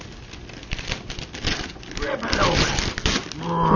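Wrapping paper being torn and crinkled off a gift box: a run of quick crackling rips from about a second in, with a voice starting just before the end.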